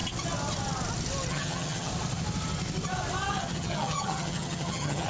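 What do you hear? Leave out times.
Many motorcycle engines running together in a slow procession, with horns beeping in short blasts several times. People's voices call out over the engines.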